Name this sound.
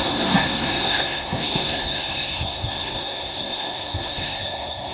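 train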